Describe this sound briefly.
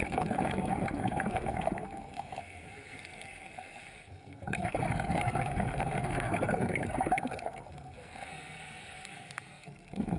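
Scuba diver breathing through a regulator underwater.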